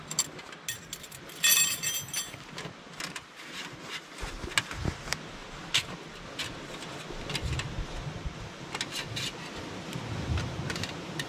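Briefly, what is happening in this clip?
Thin metal panels of a folding Firebox camp stove clinking, clicking and scraping as they are handled and slotted together.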